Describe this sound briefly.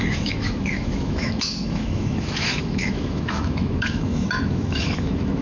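Tortoiseshell cat eating dry kibble from a plastic tray, with short crunching clicks, and the clink and scrape of a tin can as wet food is tipped out onto the tray.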